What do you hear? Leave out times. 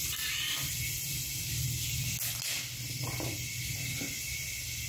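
Whole spices (fennel seeds, a piece of cinnamon stick and a clove) sizzling quietly in hot oil in a kadai, with a few sharp crackles.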